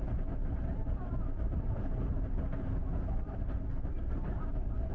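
Steady running noise of a moving city bus heard from inside the cabin: a heavy low rumble of engine and road, with a steady hum over it.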